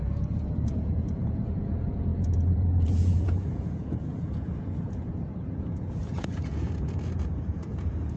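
Engine and road noise of a moving vehicle heard from inside the cabin: a steady low rumble with a faint whine rising slowly in pitch over the first couple of seconds. About three seconds in, the rumble swells briefly with a short hiss, and a few small clicks and rattles sound throughout.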